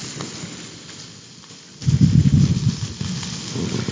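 Steady sizzling of an egg frying without oil in a hot nonstick skillet, with a low, muffled noise about halfway through.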